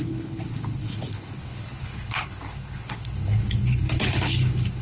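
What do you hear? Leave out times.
Hands handling paper sticker sheets and pressing a sticker onto a planner page: short rustles, scratches and small sharp clicks.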